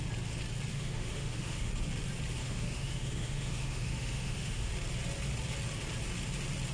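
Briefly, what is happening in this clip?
Inside a car driving in heavy rain: a steady low rumble of engine and tyres on the wet road, with an even hiss of rain and road spray.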